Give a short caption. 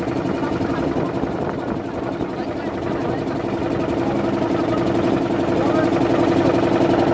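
A motor boat's engine running steadily with a constant hum, along with people's voices.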